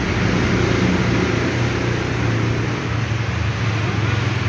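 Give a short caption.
Steady low mechanical drone with an even hiss above it, continuous and unchanging throughout.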